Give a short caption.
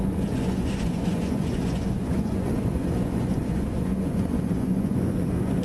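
Airbus A319 jet engines heard from inside the cabin over the wing during take-off.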